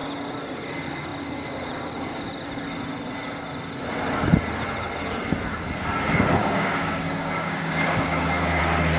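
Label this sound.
aircraft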